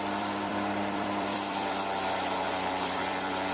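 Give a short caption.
Tractor engine running a PTO-driven forage chopper that is cutting napier grass for silage.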